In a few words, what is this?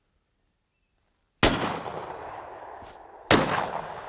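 shotgun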